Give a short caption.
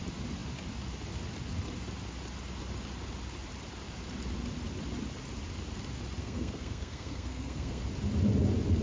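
Thunder rumbling over steady rain.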